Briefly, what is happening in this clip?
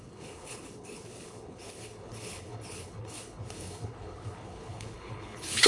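Straight razor scraping through lather and two-and-a-half-day stubble in many short strokes.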